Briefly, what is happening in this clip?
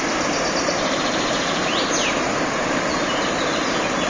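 Steady rush of a shallow river running over rocks and around fallen trees. Faint birdsong sits above it.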